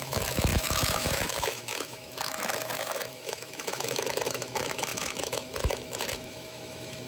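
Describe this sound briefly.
Close-up ASMR trigger sounds: irregular clicks and taps mixed with spells of scratchy rustling.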